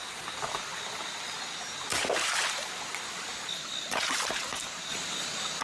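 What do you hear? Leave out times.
Stream water running over rocks.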